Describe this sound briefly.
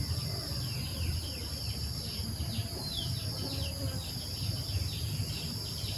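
Outdoor ambience.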